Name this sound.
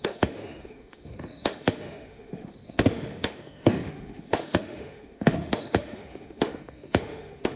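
fireworks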